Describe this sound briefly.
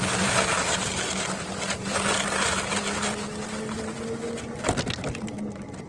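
A ride-on 7½-inch gauge locomotive pushing a snow plow along the track, its motor tone rising as it picks up speed, with the plow scraping through snow.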